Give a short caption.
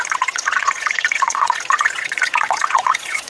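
Small mountain stream trickling between rocks: a steady, busy patter of little drips and gurgles with no lull.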